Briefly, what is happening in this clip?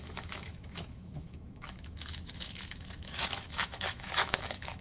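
Baseball card pack wrapper being torn open and crinkled, with the cards handled and flipped through; irregular rustling and crackling comes in several short spells.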